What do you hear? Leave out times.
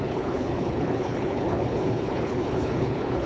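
Steady rumble of a passing train, running on without a break.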